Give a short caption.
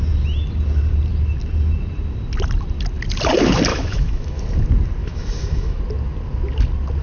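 Low wind rumble on the microphone.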